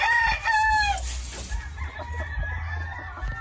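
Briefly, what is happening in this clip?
Many gamefowl roosters crowing over one another.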